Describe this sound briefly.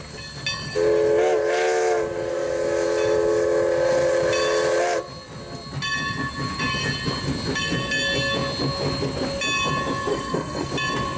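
Alco steam locomotive No. 11's chime whistle blowing the grade-crossing signal, two long blasts, a short one and a final long one, the signal for approaching a road crossing. Its bell rings steadily before and after the whistle, over the rumble of the locomotive and its coaches.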